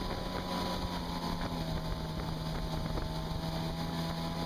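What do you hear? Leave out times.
Yamaha WaveRunner jetski engine running steadily at speed, with the rush of its jet wake spraying behind.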